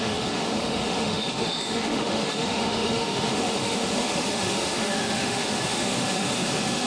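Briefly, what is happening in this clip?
Carbide-tipped circular saw blade of a Kentai KTC-150NF sawing machine cutting through a 150 mm aluminium round bar.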